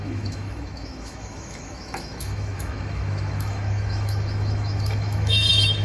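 Eating by hand: fingers working through rice and curry, with soft chewing and faint clicks over a steady low hum. A run of short, high, rising chirps comes in the middle, and a brief high call near the end.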